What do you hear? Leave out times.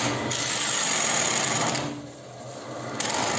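Wood lathe spinning a burl bowl blank while a hand-held turning chisel cuts into it: a steady cutting noise over the lathe motor's hum.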